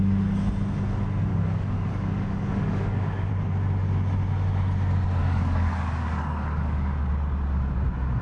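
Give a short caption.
Car engine drone and road noise heard from inside a car cruising on a highway. The engine note steps to a different pitch several times.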